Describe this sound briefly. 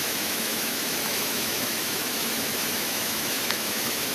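Steady, even outdoor hiss like rushing water or rain in foliage.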